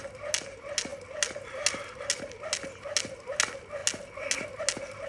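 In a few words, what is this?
jump rope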